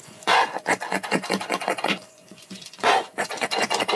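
Large tailor's scissors cutting through printed fabric: a quick run of small snipping clicks as the blades close, with a few louder taps. The clicking pauses for nearly a second a little after two seconds in, then resumes.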